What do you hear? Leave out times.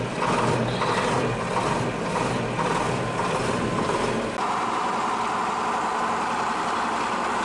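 A tractor's diesel engine running, heard from inside the cab, freshly started with dark smoke coming from its stack.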